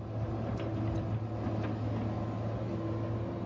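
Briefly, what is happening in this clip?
Sumitomo SH200 excavator's Isuzu diesel engine running steadily under hydraulic load as the boom and bucket are worked, its note shifting as the load comes and goes.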